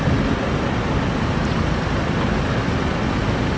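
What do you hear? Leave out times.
Steady street traffic noise: an even, unbroken rumble with no single vehicle standing out.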